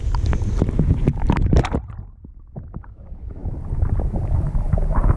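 Water sloshing around a camera held underwater, with muffled knocks and clicks of handling. About two seconds in it turns quieter and dull. Near the end the camera comes up out of the water and wind noise on the microphone takes over.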